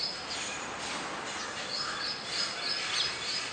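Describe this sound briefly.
Baya weavers chirping: two runs of quick, high chirps.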